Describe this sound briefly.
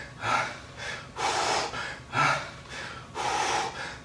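A man breathing hard through a set of resistance-band triceps kickbacks.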